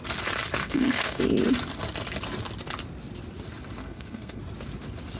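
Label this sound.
plastic bag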